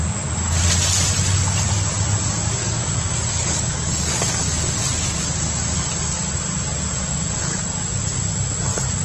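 Steady outdoor ambience of insects over a low rumble, with a few faint clicks about half a second in, midway and near the end.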